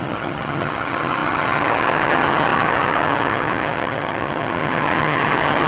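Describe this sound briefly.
Motor vehicles passing on the road over a steady rush of riding noise.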